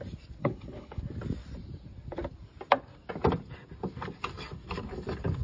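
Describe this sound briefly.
Hollow plastic knocks, clunks and scraping as the air cleaner housing of a 2009 Cadillac Escalade is handled and worked back into place, an irregular string of knocks with a few louder clunks.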